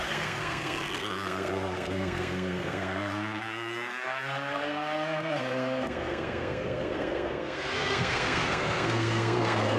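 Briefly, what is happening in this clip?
Toyota GR Yaris Rally2 rally car's turbocharged 1.6-litre three-cylinder engine revving hard and rising and falling through gear changes as it passes, several times over. On the loose gravel stage its tyres throw up gravel as it slides through the corner.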